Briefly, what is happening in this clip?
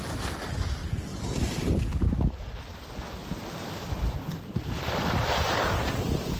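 Skis hissing as they scrape and carve across packed snow, with wind buffeting the microphone of a camera carried by a moving skier.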